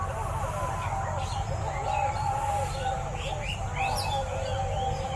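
Several small birds chirping and calling over each other, many short notes rising and falling in pitch, a few at a time.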